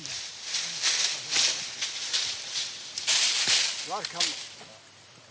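Dry date-palm fronds rustling and scraping in several bursts as a climber works among them at the top of the tree, with a sharp snap about three and a half seconds in. A few short bits of a man's voice come in between.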